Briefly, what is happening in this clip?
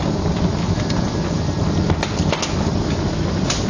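Wood fire burning in a fireplace: a steady low rumble with irregular sharp crackles and pops.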